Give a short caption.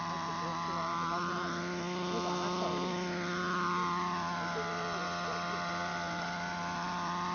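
Small gasoline two-stroke engine of an Align T-REX 700 DFC radio-controlled helicopter running at a steady speed in flight, together with its spinning rotor. The tone sweeps and phases as the helicopter lifts off and moves about close by.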